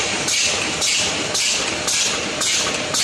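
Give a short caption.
Win 610 stand-up pouch making machine running at 114 cycles a minute.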